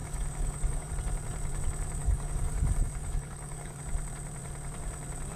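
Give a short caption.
Small petrol boat engine idling with a steady low rumble.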